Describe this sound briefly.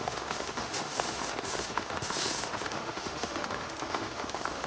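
Heavy rain drumming on a tent's flysheet, heard from inside the tent as a dense, steady patter.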